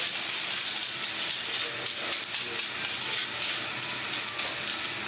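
Eggs sizzling on a hot steel teppanyaki griddle, a steady hiss, with frequent clicks and scrapes of metal spatulas on the griddle plate.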